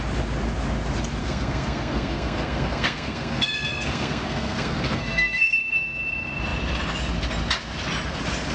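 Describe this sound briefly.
A freight train of covered hopper cars rolling past close by: a steady rumble with wheels clicking over the rail joints.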